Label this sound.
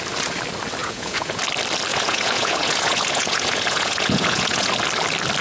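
boiling curry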